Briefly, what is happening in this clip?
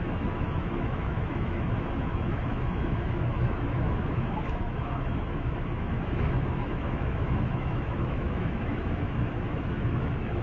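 Steady low drone of a stopped Amtrak Superliner passenger train, its diesel locomotives idling.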